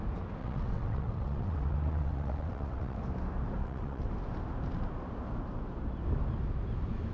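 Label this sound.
wind noise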